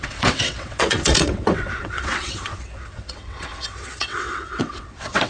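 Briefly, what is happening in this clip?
Scattered taps, knocks and short scrapes of hand tools handled on a plywood sheet: a tape measure, pencil and straightedge picked up and set down on the board.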